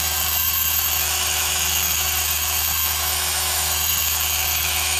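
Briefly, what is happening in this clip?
Rupes mini polisher running steadily, its small yellow foam pad spinning against a car's plastic rear light lens as it polishes the lens with medium compound. The motor sound holds one even pitch and level with no breaks.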